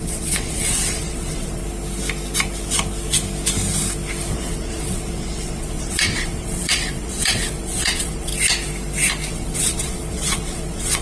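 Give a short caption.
Kitchen knife dicing a cucumber on a plastic cutting board: irregular taps of the blade striking the board.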